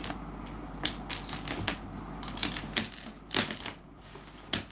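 A dried persimmon seed clicking and skittering on a wooden floor as a cat bats it with its paw: a run of irregular sharp taps, with two louder clicks near the end.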